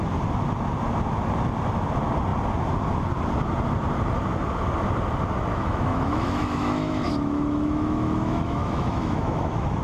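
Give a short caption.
Lexus IS-F's V8 running at track speed under heavy wind and road noise.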